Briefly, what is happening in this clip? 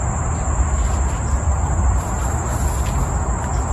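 Insects singing in one steady, unbroken high-pitched drone, over a low rumble.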